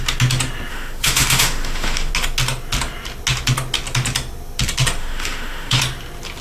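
Typing on a computer keyboard: irregular runs of keystrokes separated by short pauses, with a longer pause near the end before a last few keys.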